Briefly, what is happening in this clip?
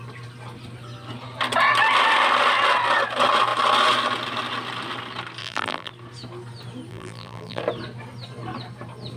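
Dry chicken feed poured from a plastic bottle into a clear plastic water-jug feeder.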